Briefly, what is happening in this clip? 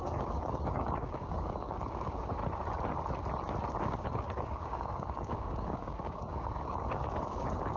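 Fat tyres of an electric fat bike rolling over loose gravel: a continuous crunching and clattering with scattered small knocks, over a steady low rumble.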